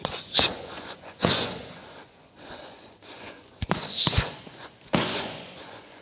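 Muay Thai punches and kicks smacking into handheld Thai pads, with sharp hissing exhales on the strikes. There are a few separate hits, with a quick cluster about three and a half seconds in.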